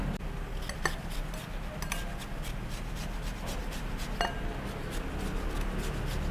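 Lemon being zested on a stainless steel rasp grater: repeated short scraping strokes as the peel is rubbed along the blade, with a few light clinks where the grater touches the glass bowl.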